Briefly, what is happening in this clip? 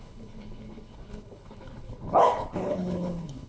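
Dogs play-fighting.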